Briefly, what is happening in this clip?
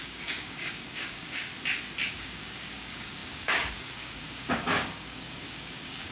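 A small dog sniffing in quick short bursts as it searches through couch cushions, with a couple of louder snorts or pillow rustles.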